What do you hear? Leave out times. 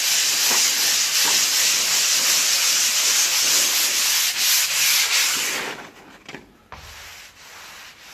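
Hand sanding of a ready-mixed plaster skim repair on a wall with a sanding sponge.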